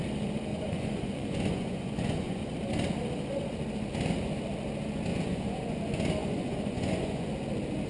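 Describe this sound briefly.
Go-kart engines running on the track, a steady drone with faint rises and falls in pitch.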